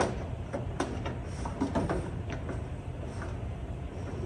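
Light, irregular clicks and ticks of an electrical wire being hand-pulled through rubber grommets in an aluminium spar, the wire rubbing and tapping against the metal, over a low steady hum.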